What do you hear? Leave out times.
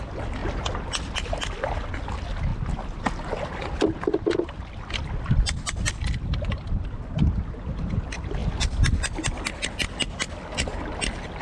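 Small waves washing and sloshing among oyster-encrusted shoreline rocks, with wind on the microphone and many sharp clicks and crackles, some in quick runs.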